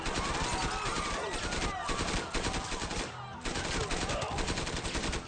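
Automatic gunfire from machine pistols, fired in three long rapid bursts over about six seconds, with voices crying out among the shots.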